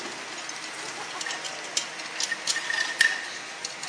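Scattered metal clinks and knocks of hand tools and jeep parts being handled, with one sharper clank about three seconds in, over steady background noise.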